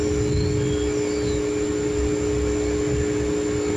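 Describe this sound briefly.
A faint, steady hum of two low tones held without change, over an uneven low rumble.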